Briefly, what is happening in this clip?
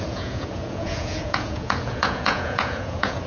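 Chalk writing on a blackboard: a series of about seven sharp taps as the chalk strikes the board for letters, commas and brackets.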